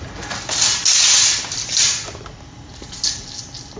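Handling and rustling noise: a few brushing, scraping bursts, the loudest about a second in, then a short click near the end.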